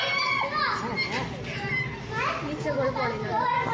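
Children's voices shouting and chattering over one another, several at once and high-pitched.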